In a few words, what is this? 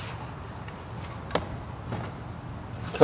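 motorcycle seat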